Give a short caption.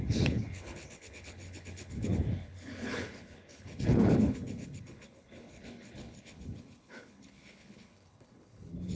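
Pencil shading on paper: a quick, continuous scratching of back-and-forth strokes as a shape is filled in solid.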